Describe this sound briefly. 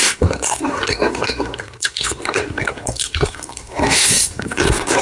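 Close-miked mukbang eating sounds: a person biting into and chewing chocolate-decorated cake.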